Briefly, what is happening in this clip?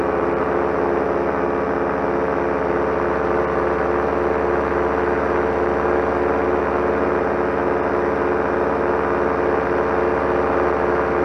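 Solo 210 single-cylinder two-stroke paramotor engine running steadily in flight under load, its propeller pushing the wing along.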